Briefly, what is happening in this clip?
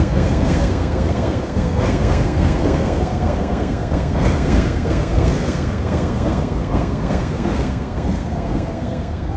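Subway train arriving at an elevated station.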